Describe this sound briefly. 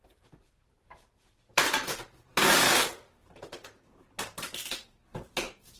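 Paper and book board being handled on workbenches: irregular rustling, sliding and light knocks.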